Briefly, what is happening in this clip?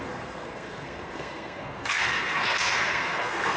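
Ice hockey play.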